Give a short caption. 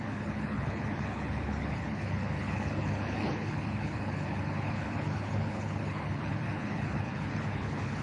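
Steady, low, distant engine rumble with no sudden events.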